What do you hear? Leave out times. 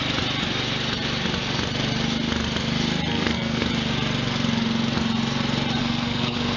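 1963 Wheel Horse 633 garden tractor engine running steadily under load while pushing a snow dozer blade, growing louder as the tractor comes closer.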